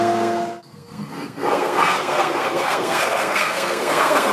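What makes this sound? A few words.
woodworking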